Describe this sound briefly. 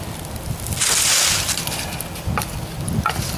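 Dry sticks handled and snapped, with rustling in dead leaves and a small campfire crackling.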